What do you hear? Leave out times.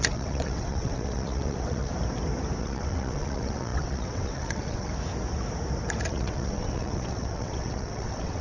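Shallow creek water running steadily, with low wind rumble on the microphone.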